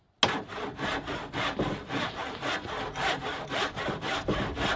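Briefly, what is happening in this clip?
Handsaw cutting through timber.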